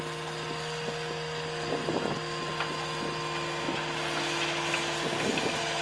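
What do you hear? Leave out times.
Caterpillar 289D compact track loader's diesel engine running steadily under load while it pushes into a pile of pit run gravel and dirt. A hydraulic whine comes and goes over the engine, with scattered knocks and scrapes from the bucket and tracks on rock.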